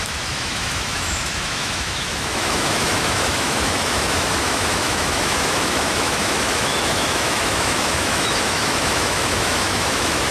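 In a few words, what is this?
creek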